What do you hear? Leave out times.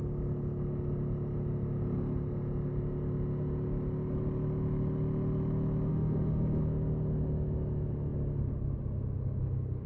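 KTM 790 Adventure's parallel-twin engine running at cruising speed, its pitch easing off and picking up again several times as the throttle changes.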